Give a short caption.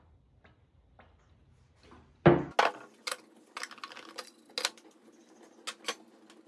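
Small stamped-steel toy parts clinking and knocking against each other and the workbench as they are handled and wiped down with an acetone rag: a string of sharp metallic clicks.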